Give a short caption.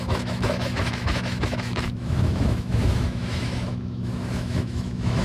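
A soft-bristle brush scrubbing soapy lather over the smooth leather of a Prada loafer in rapid rubbing strokes, during the lather-cleaning stage of restoring the mouldy shoe.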